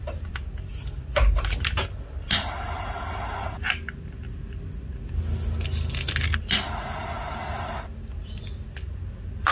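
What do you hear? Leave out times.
Scissors snipping paracord ends.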